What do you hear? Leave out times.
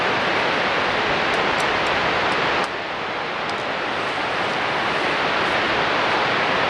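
Steady rush of Upper Whitewater Falls, an even wash of falling water with a few abrupt jumps in level.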